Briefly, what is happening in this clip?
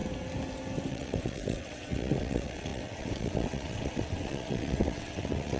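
Wind buffeting a camera microphone on a moving bicycle, with a steady hum from the bike that drifts slightly in pitch.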